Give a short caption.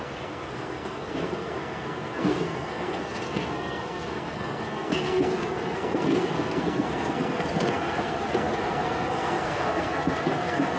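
Alco RS32 diesel-electric locomotive with its V12 Alco 251 engine running as it pulls a train past, growing steadily louder as it comes closer.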